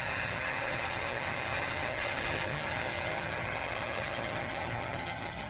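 Belt-driven electric circular saw running freely with no wood in the blade: a steady motor and blade hum, with a single knock near the end.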